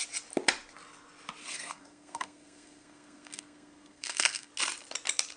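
Light kitchen handling sounds, a few scattered clicks and knocks from containers and utensils, then a hand-turned salt-and-pepper mill grinding over the glass of yogurt in a quick run of crunching clicks for about a second and a half near the end.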